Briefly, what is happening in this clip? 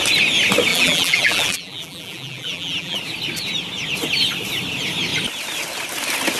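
A crowded flock of young chickens chirping and peeping continuously, a dense chorus of many short high calls.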